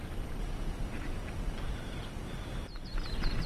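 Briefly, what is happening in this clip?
Small birds chirping and singing.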